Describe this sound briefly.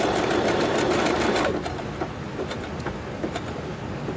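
Brother SQ9130 computerized sewing machine stitching a programmed lettering pattern, the name "Mary". A few light clicks come first.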